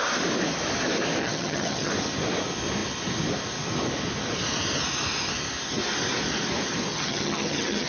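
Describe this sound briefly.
Pressure washer spraying a jet of water onto a motorcycle to rinse it.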